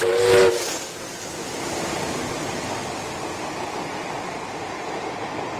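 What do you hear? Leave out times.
NSW 59 class 2-8-2 steam locomotive 5917 approaching and passing with a rake of carriages, the rolling noise swelling and running on as the carriages go by with clickety-clack.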